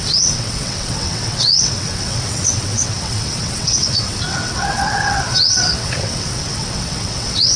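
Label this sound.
bird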